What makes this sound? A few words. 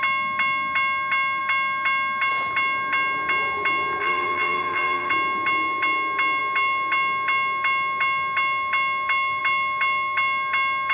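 train horn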